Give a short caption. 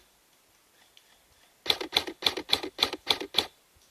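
Airsoft gun firing: single shots spaced out.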